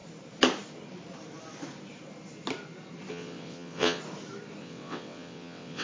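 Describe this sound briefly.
A baby's hand slapping and knocking on a plastic high-chair tray and food bowl.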